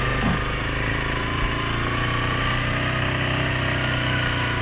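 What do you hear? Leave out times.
Suzuki King Quad 750 ATV's single-cylinder engine running steadily under way on a trail.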